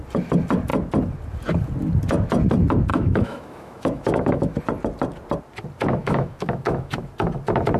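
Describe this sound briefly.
Knife chopping food on a wooden cutting board.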